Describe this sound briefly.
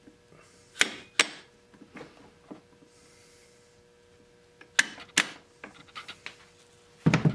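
Steel gears, shafts and shift forks of a Polaris Magnum 500 ATV transmission clinking and knocking against each other and the aluminium case as the gear cluster is worked into place by hand. The knocks come singly and irregularly, some with a brief metallic ring.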